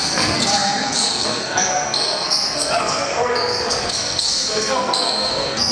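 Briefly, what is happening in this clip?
Live basketball game in a hall: the ball bouncing on the hardwood floor, sneakers making many short high squeaks, and players calling out, all echoing in the gym.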